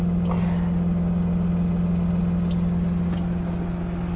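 Tractor engine running at a steady drone, heard from inside the cab. A few brief, faint high beeps come about three seconds in.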